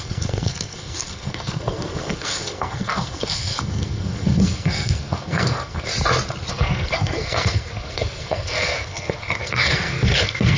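Poodle puppy gnawing on a chicken foot: faint, irregular crunches and mouth clicks, with a few louder crunches near the end.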